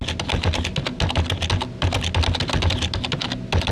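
Rapid typing on a keyboard, about ten keystrokes a second with short breaks near the middle and near the end, over a low hum.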